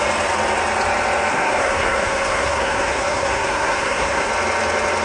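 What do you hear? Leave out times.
Keystone R-8 8mm film projector running steadily, its motor and film-advance mechanism making an even mechanical whir, just after lubrication and a new rubber drive belt.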